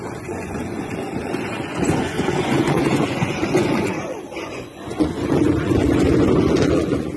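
Children's ride-on electric toy car driving up on the road, its plastic wheels rumbling unevenly. The noise grows louder as it arrives and cuts off just before the end.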